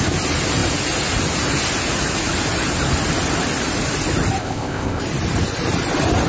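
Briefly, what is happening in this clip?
Microburst storm wind gusting with heavy rain, buffeting the phone's microphone.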